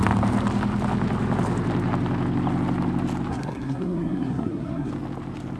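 Subaru Impreza WRX STI hatchback's turbocharged flat-four engine and exhaust rumbling with an uneven, lumpy pulse as the car pulls away at low speed, fading as it moves off.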